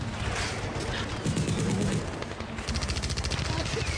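Rapid automatic gunfire, starting about one and a half seconds in and running on, with a brief break partway through and a heavy rumble under the first stretch.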